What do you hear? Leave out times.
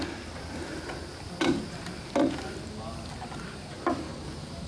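Four sharp knocks and clicks as a landing net and pliers are handled on a wooden dock.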